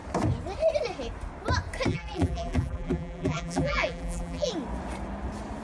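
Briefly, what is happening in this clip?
A young girl's voice chattering and exclaiming, with a run of short sharp taps and knocks between her words.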